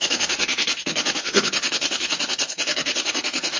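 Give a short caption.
Ghost box (spirit box) running: a steady hiss of radio static, finely chopped as the device sweeps rapidly through stations.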